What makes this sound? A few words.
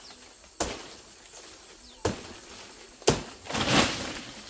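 knocks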